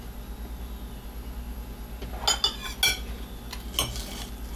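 Light clinks and taps of a ceramic plate and a plastic container being handled while thin onion slices are laid on a sandwich: a quick pair, then a louder clink, then one more a second later.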